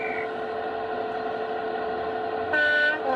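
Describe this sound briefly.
Model diesel locomotive's DCC sound decoder playing an idling diesel engine through its small speaker.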